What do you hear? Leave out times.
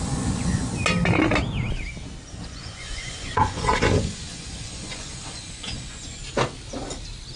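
Aluminium pot and its lid clanking sharply several times as the lid is handled, over a low steady sizzle of flatbread dough cooking in the hot pot.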